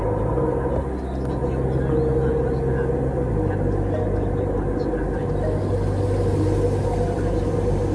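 Airliner cabin noise in flight: a steady low drone.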